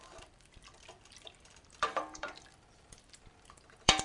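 Wooden spoon stirring a thick tomato chili mixture in a stainless steel pot: faint wet stirring with a few light clicks.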